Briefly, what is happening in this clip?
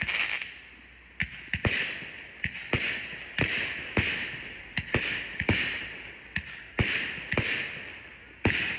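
Aerial fireworks firing in rapid succession.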